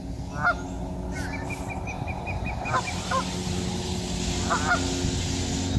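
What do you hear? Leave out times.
Canada geese honking in short, scattered calls, with smaller birds singing runs of quick repeated notes now and then.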